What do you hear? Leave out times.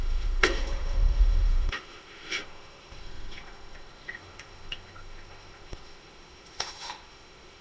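Murukku deep-frying in hot oil in a steel wok, the oil sizzling steadily, with a steel slotted skimmer clinking against the pan several times as the coil is turned.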